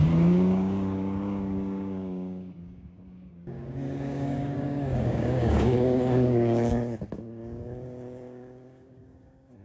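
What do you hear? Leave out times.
Rally cars going flat out on a gravel stage, one after another, engines revving hard as each approaches and dropping in pitch as it goes past. The sound changes abruptly between passes.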